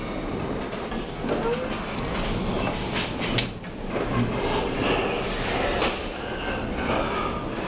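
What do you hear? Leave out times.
Continuous clattering and rumbling with scattered knocks and rattles, briefly dipping a few times: the mechanical and ambient noise around a claw machine in play.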